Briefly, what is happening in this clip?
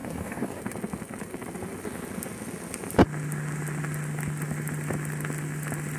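Flames crackling and popping as a burning DV camcorder records, heard through its own microphone.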